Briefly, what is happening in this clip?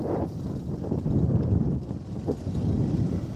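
Vehicle ride along a rough dirt track.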